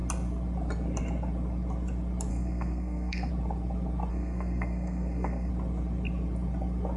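Scattered faint clicks and ticks of a small Phillips screwdriver and screws on the metal L-shaped bracket in a MacBook's battery bay, with one sharper click about three seconds in, over a steady low hum.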